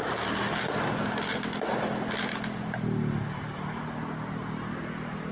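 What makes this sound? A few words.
fireworks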